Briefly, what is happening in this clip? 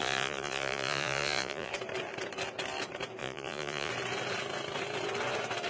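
Several motorcycle and car engines running and revving together, one continuous loud drone with no break.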